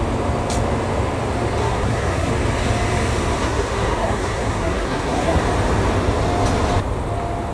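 Diesel shunting engine running steadily in a rail yard, with a short beep repeating about once a second and two sharp clicks; the sound changes abruptly about seven seconds in.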